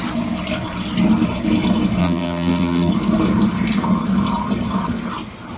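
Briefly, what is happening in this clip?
Kitchen tap running water onto basmati rice in a bowl as it is rinsed until the water runs clear.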